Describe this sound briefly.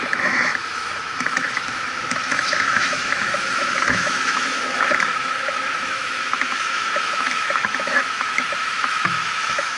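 Road traffic idling and creeping at an intersection: steady traffic noise with a constant high-pitched whine and scattered light clicks.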